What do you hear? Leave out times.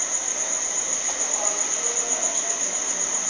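Crickets chirping in a steady, high-pitched, continuous trill.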